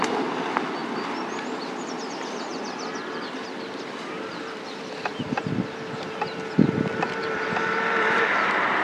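Outdoor ambience: a steady hiss that dies down toward the middle and swells again near the end. A faint steady hum runs for several seconds, with a few soft knocks a little past the middle.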